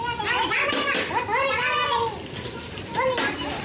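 High-pitched children's voices calling and chattering, with two sharp knocks about a second in and another near the end.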